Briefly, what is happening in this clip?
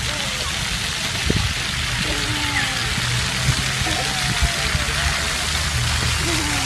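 Steady hiss of splash-pad water jets spraying, with children's voices calling in the distance.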